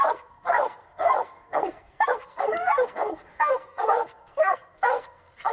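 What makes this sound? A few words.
dog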